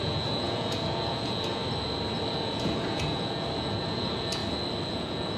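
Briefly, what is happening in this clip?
Plastic square-mesh net extrusion line running: steady machine noise with a high, even whine, and a few sharp ticks at irregular intervals.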